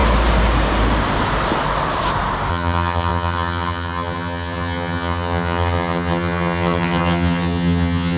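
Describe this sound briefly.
Cars passing on wet roads, their tyre hiss swelling and fading several times, over a steady hiss of rain.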